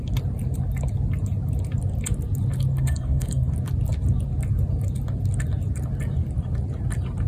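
Feral tabby cat eating wet cat food from a plate: close, wet chewing heard as a run of small irregular clicks, with one sharper click about two seconds in. A low steady rumble lies underneath.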